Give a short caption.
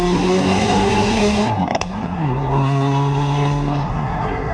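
Hyundai Veloster N's factory exhaust, from its 2.0-litre turbocharged four-cylinder, heard at the rear of the moving car.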